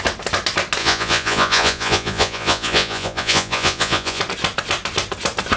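A tarot deck being shuffled by hand: a quick, even run of crisp card snaps, several a second, which stops abruptly at the end.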